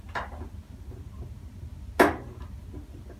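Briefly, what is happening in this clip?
Irregular clicks and knocks of hand work at a front-load washer's lower front panel as its screws are driven back in.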